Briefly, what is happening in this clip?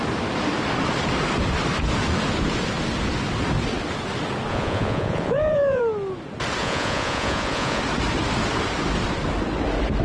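Whitewater rapids rushing and splashing loudly and steadily around a kayak running them.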